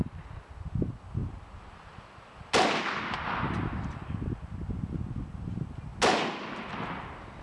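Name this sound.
rifle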